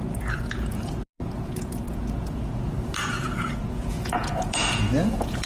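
A spoon stirring farfalle pasta into a thick cheese sauce in a bowl, scraping and knocking against the bowl with a few sharp clinks.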